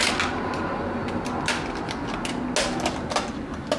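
About half a dozen sharp, irregularly spaced clicks and clacks of a Polaroid SX-70's plastic and metal film door and film being handled as the film is taken out by hand.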